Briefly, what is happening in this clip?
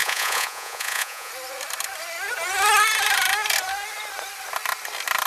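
Repeated hammer taps on a softwood lattice door frame as its joints are worked.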